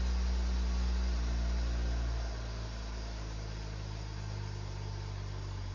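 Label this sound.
car engine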